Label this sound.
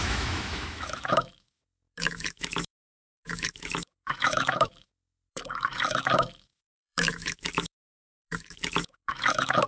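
rain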